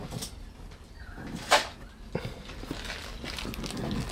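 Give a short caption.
Mostly quiet room with a few faint, scattered clicks and light taps.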